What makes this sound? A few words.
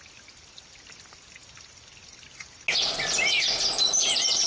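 sparrow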